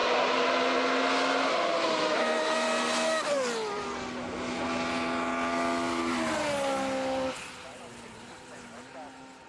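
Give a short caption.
Racing car engines run hard under full throttle as several hillclimb cars pass one after another. The pitch climbs through each gear and drops at every upshift.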